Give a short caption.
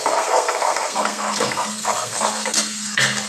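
Chopped onions sizzling in hot oil in a steel kadai, stirred with a steel ladle that scrapes through the frying and knocks against the pan a few times.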